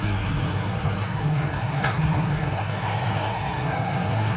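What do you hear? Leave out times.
John Deere 8800 self-propelled forage harvester running steadily under load as it chops grass for silage, with the tractor and trailer alongside.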